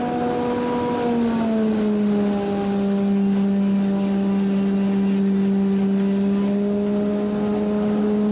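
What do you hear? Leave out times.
Pik Rite 290 self-propelled tomato harvester running under load.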